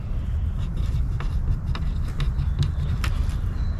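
A pen writing on a plastic zip-top bag: a run of short, scratchy strokes over a low, steady rumble.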